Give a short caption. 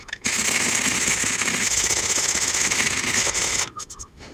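Sandpaper rubbed by hand over an old carved wooden cabinet part, a dry scratchy hiss.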